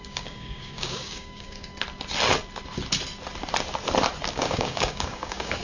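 Packaging handled: a padded mailer envelope and bubble wrap rustling and crinkling in irregular bursts. The loudest crinkle comes about two seconds in, followed by a run of small sharp crackles.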